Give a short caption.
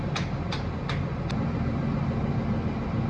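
Tractor engine running steadily.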